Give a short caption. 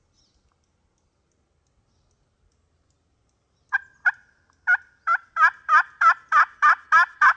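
Turkey yelping.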